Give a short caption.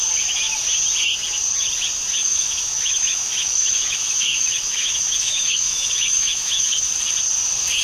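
Chorus of insects: a steady high-pitched whine with a fast pulsing trill beneath it, running without a break.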